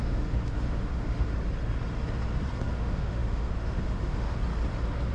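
Isuzu D-Max ute on the move: a steady low rumble of the diesel engine and tyres, with some wind noise.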